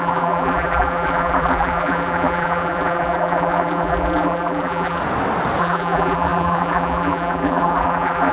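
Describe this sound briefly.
Steady motorway traffic noise from passing lorries and cars: a continuous roar of tyres and engines.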